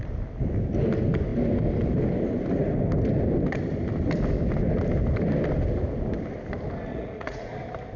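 Hockey skater's movement heard close up: a loud continuous rumble of striding and air across a worn microphone, with sharp clicks and taps of sticks against the puck and the rink surface scattered throughout.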